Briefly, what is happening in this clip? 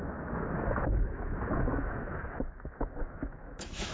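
Mountain bike riding down a dirt trail: steady tyre rumble with frequent rattling knocks over bumps and roots, and wind noise on the microphone.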